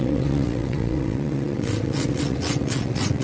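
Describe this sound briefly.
Small hand saw cutting across a woody bougainvillea trunk.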